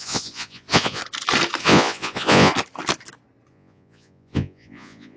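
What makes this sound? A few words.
foil wrapper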